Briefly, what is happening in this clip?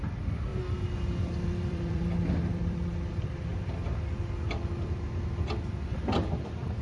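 Heavy diesel machinery running: an excavator and idling dump trucks make a steady low engine rumble.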